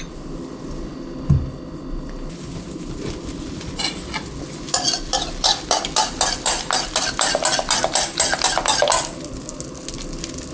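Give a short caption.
Wire whisk beating eggs in a stainless steel bowl.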